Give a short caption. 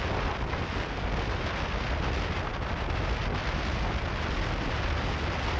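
Steady rush of wind on the microphone of a GoPro Hero4 Session riding on a Yamaha R15 motorcycle cruising at about 100 km/h.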